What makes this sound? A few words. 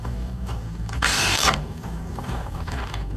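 power tool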